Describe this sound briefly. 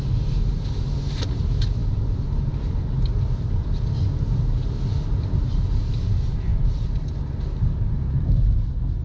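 Toyota Corolla LE four-cylinder car being driven hard on a winding road: a steady low rumble of engine and tyres, with the engine note rising and falling.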